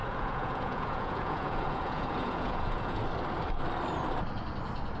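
Small live-steam garden-railway locomotive running with its train of coaches: a steady hiss of steam with the train rolling on the track. The upper part of the hiss thins out about four and a half seconds in.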